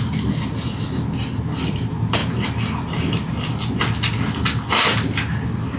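Mouth sounds of a person eating chicken and rice by hand: soft chewing and small wet clicks over a low steady hum, with one short, loud puff of noise about five seconds in.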